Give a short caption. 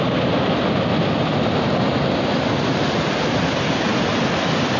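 Mountain creek rushing over rocks, a loud steady rush of white water.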